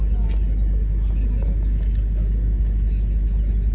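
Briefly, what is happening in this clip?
Steady low rumble of outdoor ambience with indistinct voices of people around the track, no clear words.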